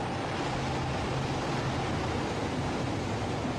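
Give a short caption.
EF65 electric locomotive hauling a rake of 12-series passenger coaches, approaching and rolling past as it arrives at a station.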